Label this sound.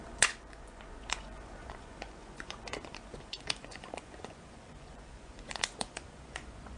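foil lid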